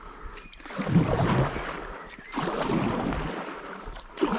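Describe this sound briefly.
Stand-up paddleboard paddle strokes in river water.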